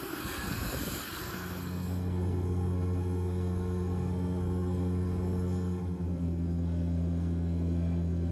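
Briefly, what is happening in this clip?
Turboprop airliner's propellers droning, heard from inside the cabin.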